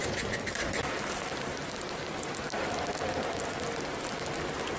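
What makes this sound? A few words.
dog claws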